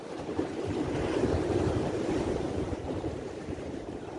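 Sea waves surging and breaking against the boulders of a rock breakwater, the wash swelling about a second in and easing slightly toward the end.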